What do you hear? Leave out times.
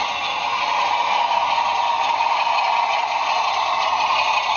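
Heljan model parcels unit running along the track.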